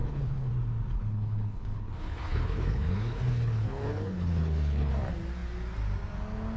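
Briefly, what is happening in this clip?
Car engine heard from inside the cabin, running under load, its pitch climbing and dropping through gear changes.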